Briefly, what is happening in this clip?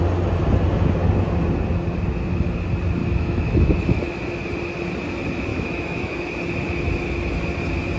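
Metro-North M8 electric multiple-unit train rolling past.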